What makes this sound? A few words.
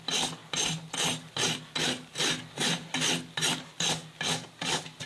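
hoof rasp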